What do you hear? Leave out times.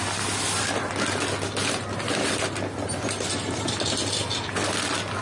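A large plastic bag of potting soil crinkling and rustling as it is handled.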